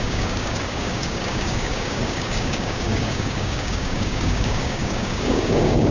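Steady rain with a low rumble of thunder underneath. The rumble swells louder near the end, then the sound cuts off suddenly.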